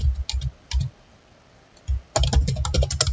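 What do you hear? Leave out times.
Typing on a computer keyboard.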